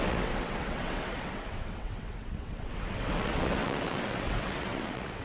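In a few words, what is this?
ocean waves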